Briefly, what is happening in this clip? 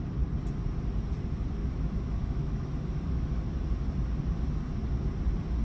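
Steady low rumble and rush of a Sounder commuter train running at speed, heard from inside a Bombardier bilevel cab car, as it passes close alongside a freight train on the next track.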